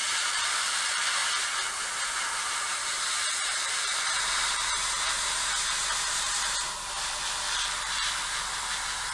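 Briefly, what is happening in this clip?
Airbrush spraying a thin desert sand paint mix in light passes, a steady air hiss that swells and eases as the trigger is worked.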